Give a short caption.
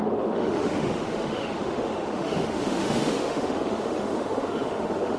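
Helicopter rotor wash and engine noise: a loud, steady rushing like strong wind on the microphone. Faint short chirps are scattered through it.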